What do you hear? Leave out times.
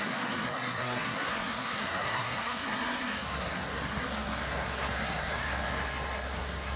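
Heavy diesel transport trucks running steadily.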